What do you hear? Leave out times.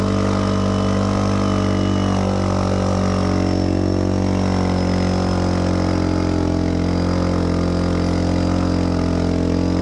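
Linhai 400S Dragonfly ATV engine running at a steady speed under load, its pitch wavering slightly.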